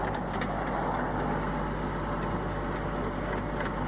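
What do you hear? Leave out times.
Tractor engine running steadily, heard from inside the cab.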